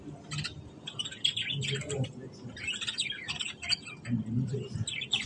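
Budgerigars chattering: a continuous busy run of short, quick chirps and warbles.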